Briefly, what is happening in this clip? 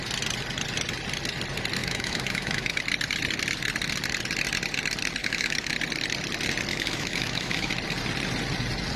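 Engine of a motorboat running steadily while under way.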